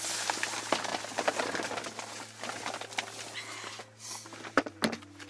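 Hands brushing and scraping snow off wooden boards: a crunchy rustle full of small crackles, then a few sharp knocks on the wood about four and a half seconds in.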